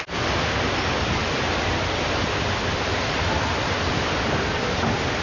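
Steady, even hiss-like ambience of a large indoor pool hall, with water movement and ventilation blended into one noise. It cuts out for an instant just after the start.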